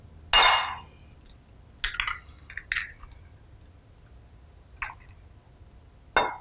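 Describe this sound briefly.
Eggs cracked one at a time against a glass bowl.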